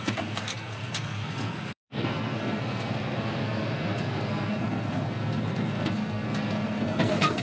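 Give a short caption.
Tractor engine droning steadily under load, heard from inside the cab.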